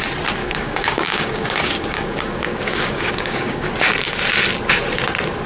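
Plastic zip-lock bags full of round diamond-painting drills being handled: crinkling of the plastic with many small scattered clicks as the beads shift inside, a little busier about three and a half seconds in.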